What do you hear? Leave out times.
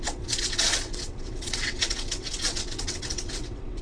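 Crinkling and tearing of a shiny foil hockey card pack wrapper being ripped open by hand.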